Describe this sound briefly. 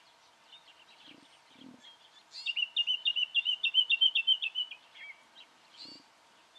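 Black honeyeater singing.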